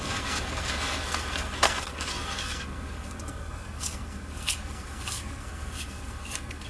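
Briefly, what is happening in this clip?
Someone eating french fries in a car: three stretches of crackly rustling and chewing close to the microphone.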